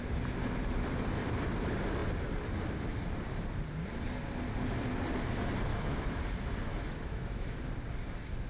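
Jet ski engine running under way, easing off about a second in and revving back up about four seconds in before easing off again, under a steady rush of water spray and wind on the microphone.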